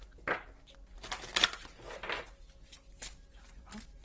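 A deck of tarot cards being shuffled by hand: several short, irregular swishes of the cards.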